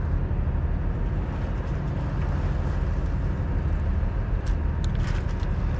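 Boat's engine running steadily under way: a low drone with a rushing hiss over it, and a few sharp clicks near the end.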